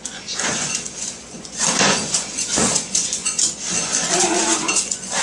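A dog bowl being pushed and knocked about on a wooden floor by an Australian Terrier at play: scattered knocks and scrapes, the loudest about one and a half seconds in.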